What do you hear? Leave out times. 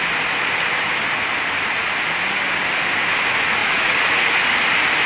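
A steady, loud hiss of even noise that does not change for the whole stretch.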